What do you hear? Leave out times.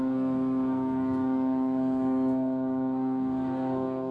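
A large car ferry's ship whistle sounding one long, loud blast, the prolonged signal of leaving the berth.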